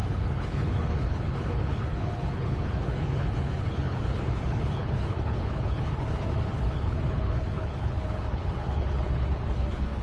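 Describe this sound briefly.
Steady road and engine rumble inside a passenger vehicle's cabin while it is being driven, heaviest in the low end, with no distinct events.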